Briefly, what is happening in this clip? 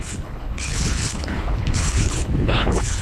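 Conventional saltwater fishing reel working against a hooked yellowfin tuna.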